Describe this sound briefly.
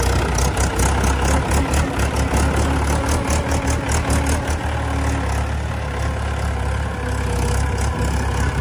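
Mahindra 475 DI tractor's four-cylinder diesel engine running as it pulls a trolley loaded with soil.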